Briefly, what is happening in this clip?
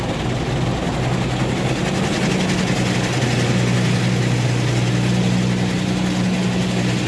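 Automatic tunnel car wash heard from inside the car. Water jets spray and patter irregularly on the body and windshield.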